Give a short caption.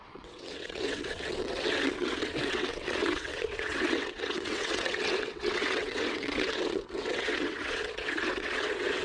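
A float being worked over fresh render on a wall.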